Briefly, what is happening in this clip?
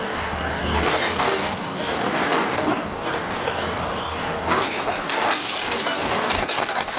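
Hydraulic excavator tearing apart a wood-frame house: timber cracking and splintering and debris crashing down again and again, over the machine's engine running steadily.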